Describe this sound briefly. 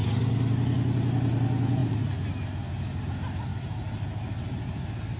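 A Jeep's engine revving and labouring as it drives through deep water, the note rising and falling with the throttle.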